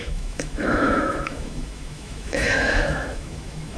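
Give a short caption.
A person breathing slowly and audibly right at the microphone, about five soft breaths with short gaps between them, with a few light clicks.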